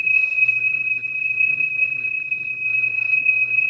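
PSK31 transmit audio from the digital-mode software, played through laptop speakers: a single steady high-pitched tone, the signal that keys the Elecraft KX2 while it sends a CQ call.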